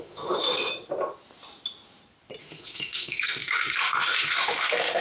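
Kombucha poured from a glass bottle through a fine mesh strainer into a glass measuring cup, trickling steadily from about two and a half seconds in as the candy bits are strained out. A brief ringing glass clink about half a second in.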